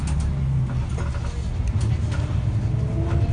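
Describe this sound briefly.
A BRT route bus driving along, heard from inside: a steady low engine and road rumble with scattered faint clicks and rattles.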